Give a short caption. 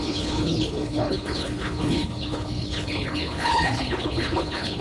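Chickens clucking among many quick, high bird chirps over a steady low hum.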